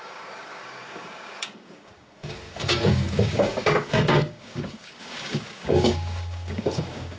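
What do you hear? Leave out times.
Clunks and knocks of timber and tools being handled and clamped while a glued web frame is fitted.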